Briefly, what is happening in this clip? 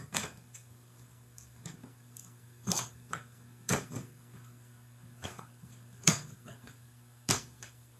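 Irregular light clicks and taps of a screwdriver and fingers working on an opened laptop's motherboard and plastic chassis, some sharper than others, over a faint steady low hum.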